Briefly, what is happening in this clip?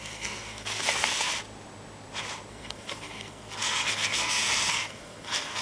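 Handling noise: a hand rubbing and scraping against a handheld camera close to its microphone, in a series of irregular bursts.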